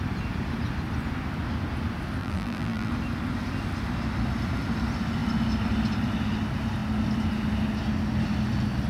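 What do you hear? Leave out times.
A steady low engine rumble.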